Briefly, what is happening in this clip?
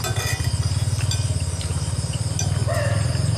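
A small engine idling steadily with a low, fast throb, and a few light clinks of spoons against plates and bowls.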